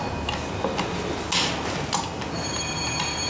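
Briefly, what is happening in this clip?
A few sharp metallic clicks of small steel parts of an antique sewing machine being handled and fitted.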